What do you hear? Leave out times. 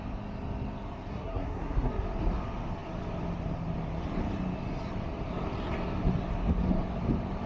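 Yamaha NMAX 155 scooter's single-cylinder engine running steadily at low cruising speed, under a constant rush of wind and road noise.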